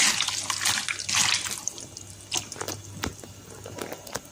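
Hands squishing and kneading raw chicken pieces in a soy-sauce marinade in a bowl: wet squelching for the first couple of seconds, then a few faint ticks.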